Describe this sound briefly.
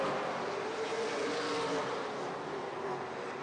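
Several Super 6 late model race cars running together on the track, their engines rising and falling in pitch.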